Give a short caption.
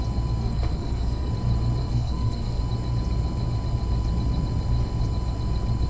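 Room tone: a steady low electrical hum under a faint, steady high-pitched whine.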